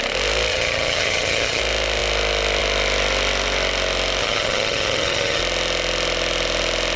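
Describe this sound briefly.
A 3D-printed single-cylinder engine model with a VTEC valve changeover, running fast on an air supply and rising and falling in speed while its exhaust valve is adjusted to set the changeover point. The running sound breaks off abruptly a few times.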